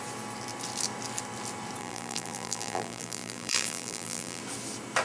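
A few light clicks and taps from a spoon and a plastic meal tray being handled, the loudest one about two-thirds of the way through, over a quiet steady room hum.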